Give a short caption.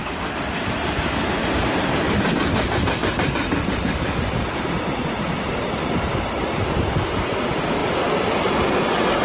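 Freight train of tank wagons rolling past at close range.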